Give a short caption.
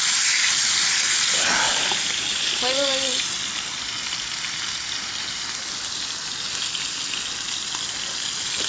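Thick steak sizzling and frying in an oiled cast iron pan over hot campfire coals, a steady crackling hiss.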